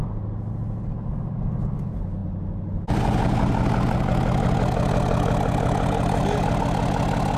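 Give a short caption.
SUV engine running, first heard muffled from inside the cabin as a low steady hum.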